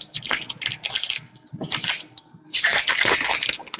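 Crinkling and tearing of a foil trading-card pack wrapper as it is ripped open and handled, in ragged bursts that are heaviest about three seconds in and near the end, with a sharp snap of a card about half a second in.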